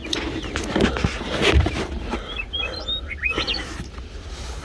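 Three sharp knocks in the first two seconds, then a handful of short, high bird chirps around the middle, over a low steady rumble.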